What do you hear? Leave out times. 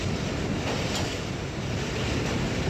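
A Pakistan Railways passenger coach running at speed, heard from the rear of the train: a loud, steady rumble with the clatter of wheels over rail joints.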